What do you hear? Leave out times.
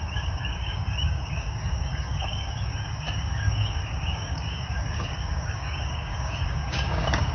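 Outdoor ambience of insects chirping.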